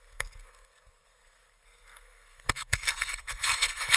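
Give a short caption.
Rustling and rubbing noise close to a chest-worn camera's microphone.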